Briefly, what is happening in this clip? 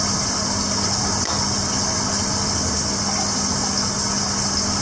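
Steady low hum under a high hiss.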